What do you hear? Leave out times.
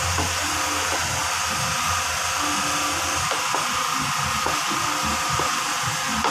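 Metal spoon stirring fried rice in a pot, clicking against the pot a few times, over a steady whirring hiss.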